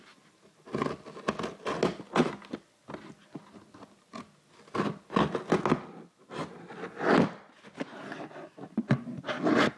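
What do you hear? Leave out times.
Irregular bursts of rustling, scraping and clicking from packaging being handled and cut open with scissors, close to the microphone.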